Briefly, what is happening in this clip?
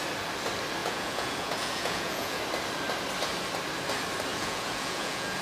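Car-assembly-plant floor noise: a steady mechanical din with light clatter.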